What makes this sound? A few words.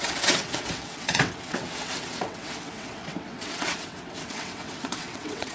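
plastic bag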